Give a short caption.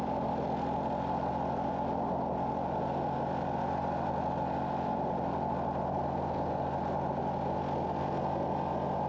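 Engine of a tracked side-by-side UTV running steadily under load through snow.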